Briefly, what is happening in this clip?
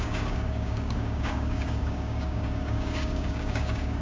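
Excavator's diesel engine running steadily under load as it works the demolition pile, with scattered sharp cracks and crunches of breaking wood debris.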